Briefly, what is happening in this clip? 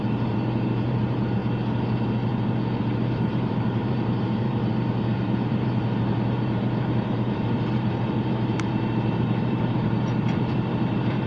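Flatbed tow truck's engine running steadily, a low hum, while the winch pulls a car up the tilted bed.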